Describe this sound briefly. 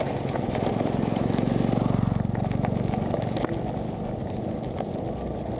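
Steady wind and tyre-on-road noise from riding a bicycle.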